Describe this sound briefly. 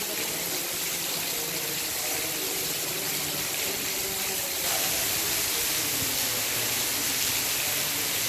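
Heavy downpour: a dense, steady hiss of rain falling on a road, trees and crops.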